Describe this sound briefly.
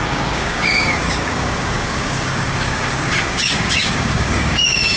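Parrots calling in the tree as they feed.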